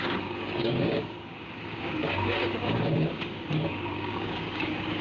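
JCB 3DX Eco backhoe loader's diesel engine running hard under load as the stuck machine works its bucket and stabiliser leg to free itself from deep compost, the engine note rising and falling. Several short knocks and clunks sound over it.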